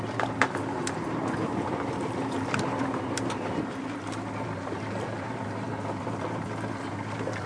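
A boat motor running steadily with a low hum, under wind and water noise, with a few light clicks scattered through.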